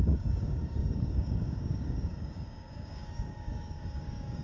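Electric ducted fan of a 3D-printed RC jet model giving a steady high whine in flight. Wind buffets the microphone with a low rumble, heaviest in the first second.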